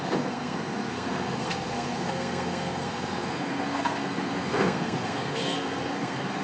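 Caterpillar hydraulic excavator's diesel engine running steadily under load as the machine swings and dumps a bucket of soil into a dump truck, with a few sharp knocks.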